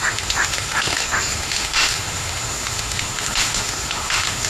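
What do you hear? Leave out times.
Birds calling: short, sharp calls repeated irregularly.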